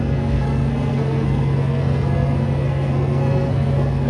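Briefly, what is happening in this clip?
Diesel railcar pulling away from a station, heard from the cab.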